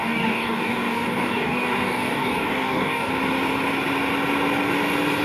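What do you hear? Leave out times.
Helicopter running on the ground: a steady whine that climbs slowly in pitch over the rotor and engine noise.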